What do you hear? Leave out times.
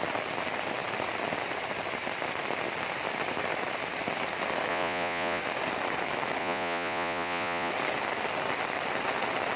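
Heavy rain falling steadily on pavement and foliage.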